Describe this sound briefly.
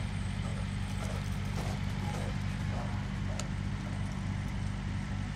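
Steady low hum of outdoor background noise.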